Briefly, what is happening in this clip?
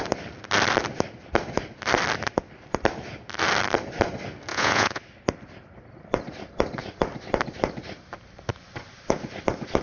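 A 58-shot, 500 g consumer firework cake firing: tube after tube launches and bursts overhead in quick runs of sharp bangs, with hissy stretches between.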